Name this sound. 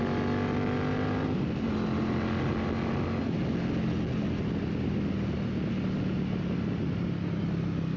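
motorcycle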